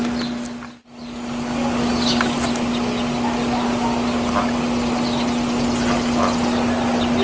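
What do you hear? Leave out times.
Mallard hen and ducklings calling, with scattered short high calls over a steady low hum.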